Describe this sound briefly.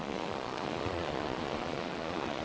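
Ocean waves washing and breaking in a steady wash, with wind buffeting the microphone.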